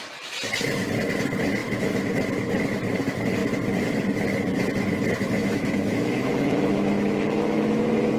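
A car engine starts suddenly and runs steadily, loud, then cuts off abruptly near the end.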